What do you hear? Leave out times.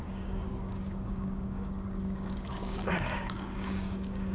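A steady low engine hum runs throughout, over wind rumble on the microphone.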